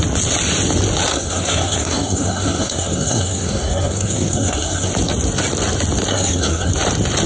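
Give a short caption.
Open wood fire crackling, with small pops scattered over a steady low rush of flame.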